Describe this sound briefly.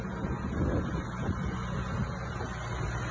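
Farm tractor's diesel engine running steadily.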